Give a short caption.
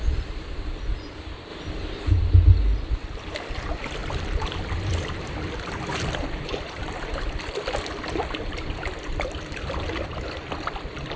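Small waves lapping and splashing irregularly against the stones of a lakeshore.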